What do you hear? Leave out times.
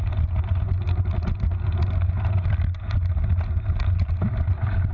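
Mountain bike descending a rough dirt trail, heard through a handlebar-mounted action camera: a loud, steady low rumble of wind and vibration, with frequent short knocks and rattles as the bike hits bumps.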